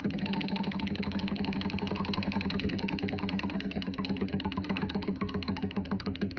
Sound effects > Other mechanisms, engines, machines
Wheel of fortune HZA
Actual wheel of fortune spinning and slowing down. Stereo recording using iPhone 16.
spinning, rattle, wheel-of-fortune